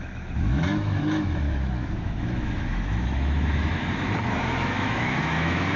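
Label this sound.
car engine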